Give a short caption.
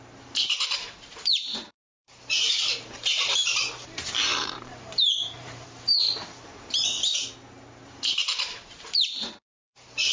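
Arctic ground squirrel calling.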